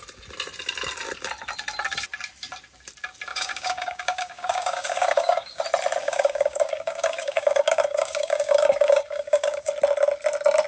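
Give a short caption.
Hot water poured in a steady stream from a camp kettle through a mesh strainer of loose-leaf tea into a steel mug.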